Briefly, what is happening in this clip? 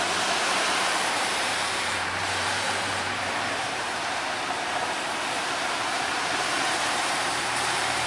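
Steady road traffic noise: a continuous wash of passing cars.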